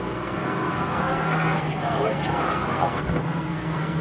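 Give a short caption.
Range Rover engine running steadily as the vehicle drives through deep snow, heard from inside the cabin.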